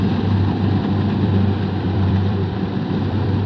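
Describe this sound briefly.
Kubota DC-70 tracked combine harvester running steadily as it cuts rice in a boggy paddy.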